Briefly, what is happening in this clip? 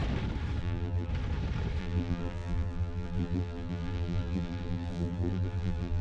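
Wind buffeting the microphone of a camera on a moving bicycle, a steady low roar, with the tyres crackling over loose gravel.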